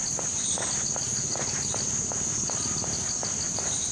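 Insects chirping outdoors: a steady high-pitched drone with a quicker pulsed chirp just below it, and faint regular ticks about two or three times a second.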